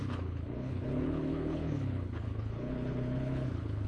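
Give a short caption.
Kawasaki four-wheeler's engine running under way, its pitch climbing and dropping again and again as the rider opens and eases the throttle.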